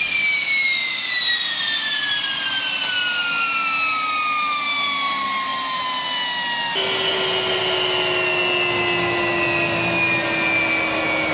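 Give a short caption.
MiG-29's twin RD-33 turbofans whining steadily at idle.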